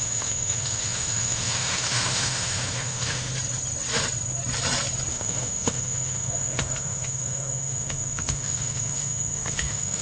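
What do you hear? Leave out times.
Insects droning in one steady high-pitched note, with scattered light clicks and rustles over it.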